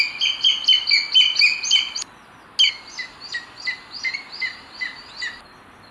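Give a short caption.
Booted eagles calling at the nest.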